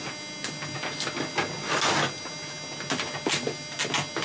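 Scattered faint clicks and light taps over a low steady background, the loudest about two seconds in.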